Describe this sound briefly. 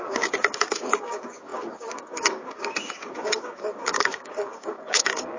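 Hand-held cutting tool working through the thin wall of a plastic bucket: irregular sharp clicks and cracks with scraping in between, as the plastic snaps and gives along the cut.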